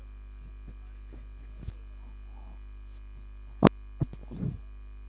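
Steady electrical mains hum, with a few short sharp clicks, the loudest about three and a half seconds in.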